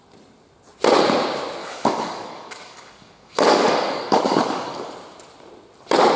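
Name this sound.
tennis ball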